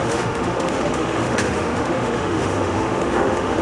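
Automatic pancake-dispensing machine running steadily, its motor and conveyor rollers turning as a freshly cooked pancake is carried out.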